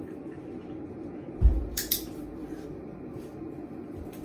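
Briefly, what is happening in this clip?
Mesh office chair knocking and clicking as someone gets up from it.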